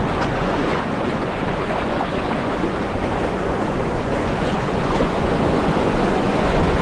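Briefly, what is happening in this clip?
Sea surf washing steadily around rocks and a wading figure in shallow water, with wind rumbling on the microphone.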